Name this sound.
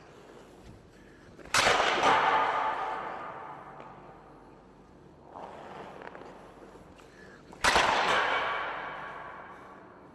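hockey slap shot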